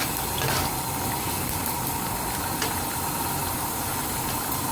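Tomato-and-fish soup simmering in a frying pan: a steady bubbling hiss, with a few light spoon clicks in the first second.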